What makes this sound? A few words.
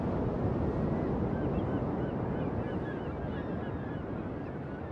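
bird flock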